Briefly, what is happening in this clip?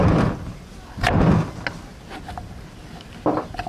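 Cleaver chopping peeled potato and sweet potato on a thick wooden chopping board.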